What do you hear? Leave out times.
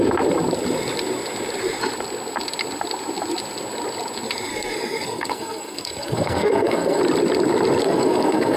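Scuba diver's exhaled bubbles from the regulator, heard underwater.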